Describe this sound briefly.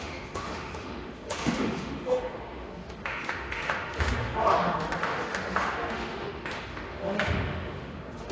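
Badminton doubles rally in a large hall: sharp racket strikes on the shuttlecock at irregular intervals, with court-shoe squeaks and a few heavy footfalls from lunges.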